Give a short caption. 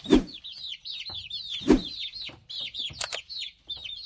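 Coot chicks peeping nonstop in high, rapid chirps. A few sharp knocks cut through.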